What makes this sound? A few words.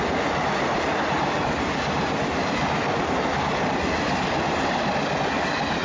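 train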